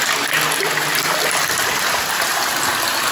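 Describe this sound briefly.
Water trickling and dripping steadily in a wet cave.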